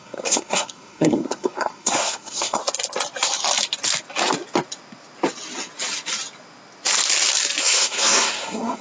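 Plastic shrink-wrap crinkling and tearing as it is stripped off a sealed trading-card box, in scattered clicks and crackles. Near the end comes a louder rough rustle lasting about a second and a half, as the box is opened and its foil-wrapped pack comes out.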